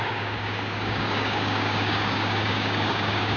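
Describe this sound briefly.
Plasser ballast cleaning machine running with a steady, loud diesel drone.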